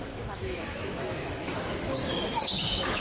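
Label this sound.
basketball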